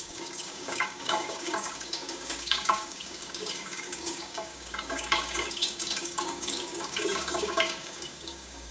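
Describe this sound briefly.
Tap water running and splashing over a phone held in the stream and into a stainless steel sink, with irregular louder splashes as the phone is turned under the water.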